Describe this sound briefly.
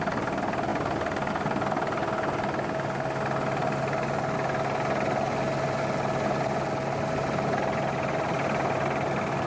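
Helicopter engine and rotor noise heard on board in flight, a steady, unbroken drone.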